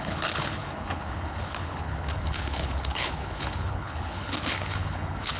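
Bubble wrap being handled and pulled open by hand, rustling with several sharp crackles spread through, over a steady low hum.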